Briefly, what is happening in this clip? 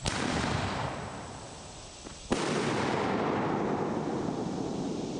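Fireworks going off: a few small sharp pops.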